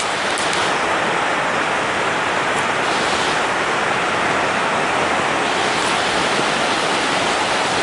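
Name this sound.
river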